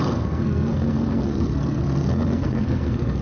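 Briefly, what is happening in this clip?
Race and sports car engines running and revving as the cars drive past one after another, the pitch rising and falling several times.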